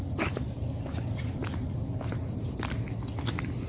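Footsteps of leather shoes on an asphalt road, a few sharp scuffing steps a second over a steady low rumble.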